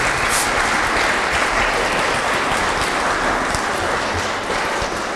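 Concert-hall audience applauding, a dense, even clapping that tapers off near the end.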